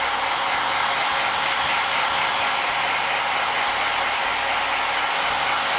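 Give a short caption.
Handheld hair dryer running steadily, blowing air over wet paint on a wooden box lid to dry it.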